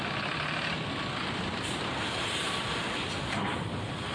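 Large coach buses' diesel engines running steadily at low speed, with a short air hiss about one and a half seconds in.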